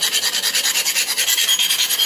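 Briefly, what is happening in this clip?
Flat steel file rasping back and forth through a rough-edged slot in a rectangular steel tube clamped in a bench vise, smoothing the edges of the slot.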